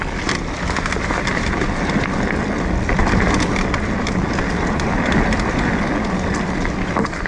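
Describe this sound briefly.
Mountain bike riding a dirt trail: steady rolling noise from the tyres and rattling from the bike.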